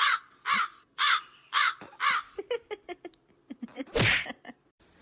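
Small dog vocalizing: a run of short calls, each rising and falling in pitch, about two a second. Then come quicker, shorter sounds and one louder cry about four seconds in.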